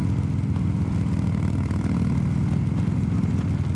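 Harley-Davidson V-twin engine running steadily at highway cruising speed, a low, even engine sound.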